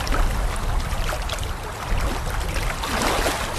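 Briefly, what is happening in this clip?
Small paintbrush stroking paint over an oil-pastel painting on paper: faint, soft swishes and scratches at irregular intervals.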